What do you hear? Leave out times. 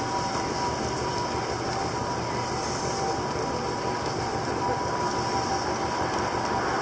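Steady city background noise, the hum of distant traffic.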